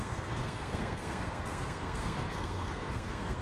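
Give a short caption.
Steady road and engine noise of a moving vehicle: an even low drone with hiss above it, with no change in pace.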